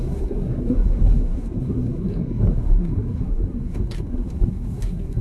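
Steady low rumble of road and engine noise inside a moving car's cabin, with a few faint clicks.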